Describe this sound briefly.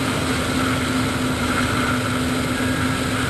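V12 piston engine of a WWII fighter plane running steadily at cruise power, a constant drone with a steady hum, heard from inside the cockpit along with airflow noise.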